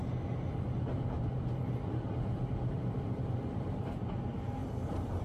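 Keihan 800 series electric train running along the track, heard from the driver's cab: a steady rumble of wheels on rail with an even hum through it.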